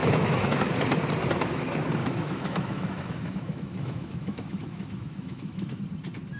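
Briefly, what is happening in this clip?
Miniature-railway steam locomotive, a scale 'Merchant Navy'-class Pacific, passing close by with a train of passenger carriages.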